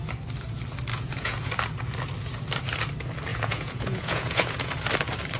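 White packing paper crinkling and rustling as it is unwrapped by hand from around a small potted plant, a run of irregular crackles with a few louder crinkles near the end.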